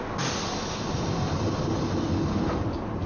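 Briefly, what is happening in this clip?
Inside a Nagoya Municipal Subway 3000 series car at a station stop: a hiss.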